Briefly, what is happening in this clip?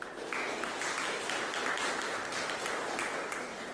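Audience applause.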